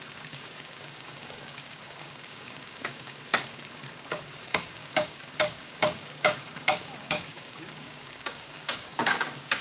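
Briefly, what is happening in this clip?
Hammer driving nails into wooden planks.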